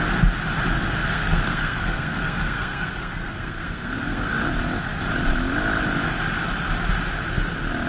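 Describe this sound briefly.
Dirt bike engine running while riding over sand, its pitch rising and falling with the throttle, under steady wind rush on a helmet-mounted microphone.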